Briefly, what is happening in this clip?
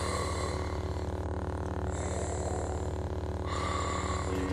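Steady low electric hum of ignited lightsabers. Over it, Darth Vader's mechanical respirator breathing goes in and out in slow cycles, about two full breaths.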